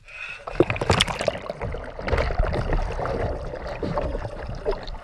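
Swimming-pool water splashing and churning as a man is dunked under, with many sharp slaps of water from about half a second in and the loudest splash near the end.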